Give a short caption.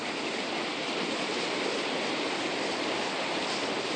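A rocky river in spate, its white water rushing steadily over boulders and small falls, swollen after rain.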